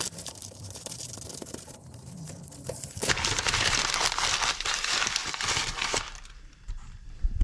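Paper crinkling and rustling as it is handled, then a louder continuous rustling scrape for about three seconds from around the middle, and a few knocks near the end.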